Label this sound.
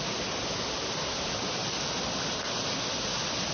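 waterfall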